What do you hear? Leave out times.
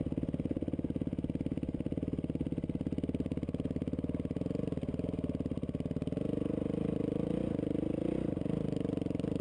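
Dirt bike engine running under throttle on a sandy trail, its pitch wavering up and down as the rider works the throttle, with occasional short knocks from the bumps.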